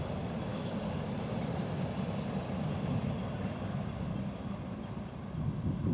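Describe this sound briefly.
Container wagons of a freight train rolling past on the rails.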